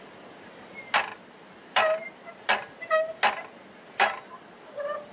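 Ratchet height adjuster on a Logosol F2 chainsaw mill clicking five times, about one click every three-quarters of a second, each a sharp metallic click with a short ring. Each click is a quarter-inch step, five in all to set the cut for a 1-inch board.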